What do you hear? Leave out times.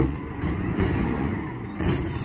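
Mack LEU garbage truck with a Heil Curotto-Can arm: the diesel engine revs up and holds while the truck works a cart. A run of loud bangs and knocks follows as the cart is handled and emptied, with a brief high squeal among them.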